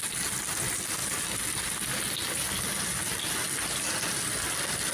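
Butter sizzling as it melts and foams in a small frying pan: a steady crackling hiss, with a couple of faint ticks in the middle.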